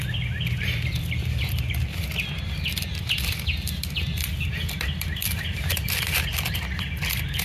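Quarter-inch steel hardware cloth (wire mesh) clicking and scraping in many small irregular ticks as it is folded and rolled up tightly by hand.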